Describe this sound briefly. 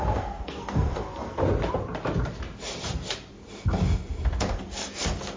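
A box being handled: irregular soft knocks, scrapes and rustles.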